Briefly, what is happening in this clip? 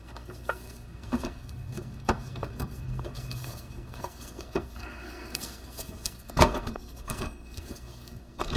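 Hand tools and metal parts clinking and knocking at an irregular pace.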